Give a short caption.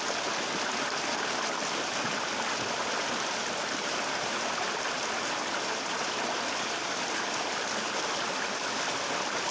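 Shallow stream running over pebbles close by, a steady, unbroken rush of water with small splashes.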